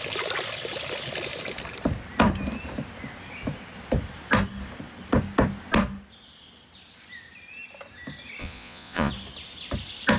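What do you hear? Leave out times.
Stream water running and splashing as frogs are washed by hand in an aluminium pot.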